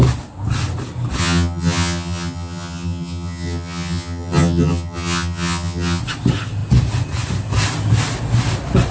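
Hands rolling and kneading soft yeast dough on a silicone pastry mat: soft rubbing and pressing, with several dull thumps against the table.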